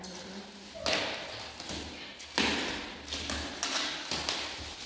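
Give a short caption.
Plastic stretch wrap being peeled and ripped off a wooden wardrobe, in several separate rips with short pauses between.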